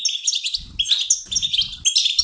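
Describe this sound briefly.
European goldfinches, a mixed flock of males and females, twittering in rapid, overlapping chattering calls, the flock chatter that bird keepers play to prompt caged male goldfinches to sing.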